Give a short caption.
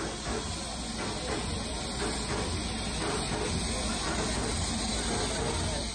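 Steam hissing steadily from the standing LMS Stanier Princess Royal class steam locomotive 6201 'Princess Elizabeth', growing slowly louder.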